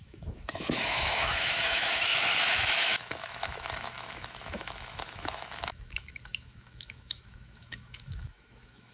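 A consommé-dipped tortilla sizzling in a hot pot: a loud sizzle starts suddenly about half a second in, drops back to a fainter sizzle after a couple of seconds, and stops about five and a half seconds in. Scattered light clicks and taps follow.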